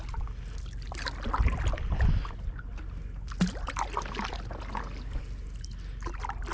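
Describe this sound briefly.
Kayak paddle strokes in calm water.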